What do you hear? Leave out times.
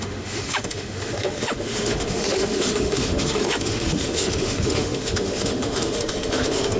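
Pony-drawn cart rattling and clattering continuously as the pony pulls it along, with fast irregular clicks from the frame and fittings.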